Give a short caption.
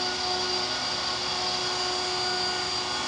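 CopterX 450 Pro electric RC helicopter in hovering flight: a steady, high-pitched whine of the brushless motor and drive gears over the whirr of the rotor blades, shifting slightly in pitch as it is flown.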